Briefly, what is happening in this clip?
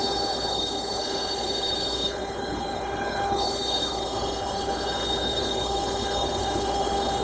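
CNC router spindle running and its bit cutting into a wooden sheet: a steady whine with several held tones over the rasping noise of the cut.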